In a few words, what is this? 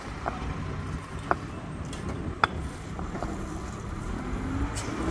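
paving stones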